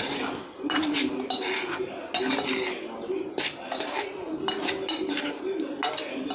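Metal spoon stirring dry flour in a stainless steel bowl: repeated irregular clinks and scrapes of spoon against the steel.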